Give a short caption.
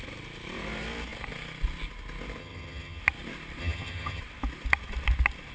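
Dirt bike engine revving up and down as the throttle is worked over rough trail, with frequent sharp knocks and clatter.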